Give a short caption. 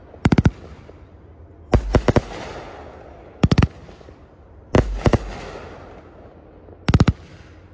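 Firehawk Red Ashes fireworks cake firing.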